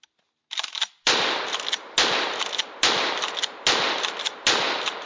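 Remington 887 Nitro Mag pump-action 12-gauge shotgun fired five times in quick succession with 3½-inch 00 buckshot shells, about one shot a second, each shot ringing out in a long echo. A short clatter comes just before the first shot, and the last echo fades away near the end.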